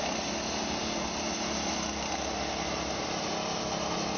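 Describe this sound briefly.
Small engines of children's go-karts running steadily on the track.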